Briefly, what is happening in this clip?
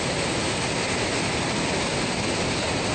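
Atlantic surf breaking and washing over black volcanic lava rocks.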